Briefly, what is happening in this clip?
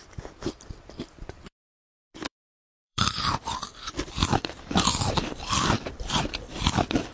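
Crisp meringue cookies being bitten and crunched: close-up eating sounds of dense, brittle crackling. It comes in two long bouts.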